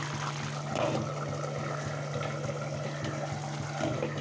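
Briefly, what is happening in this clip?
Thick chicken curry gravy bubbling at a simmer in a pan, over a steady low hum.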